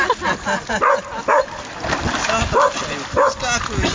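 A dog barking: four short barks in two pairs, loud over people's voices.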